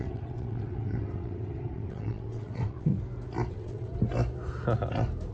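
Potbellied pigs grunting: short, scattered grunts that come more often in the second half, over a steady low hum.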